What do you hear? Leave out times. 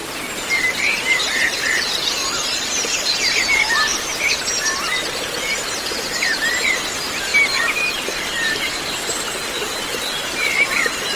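Many small birds chirping and calling over a steady hiss of outdoor background noise.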